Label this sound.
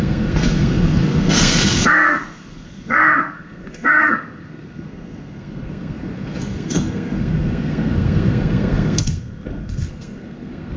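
crow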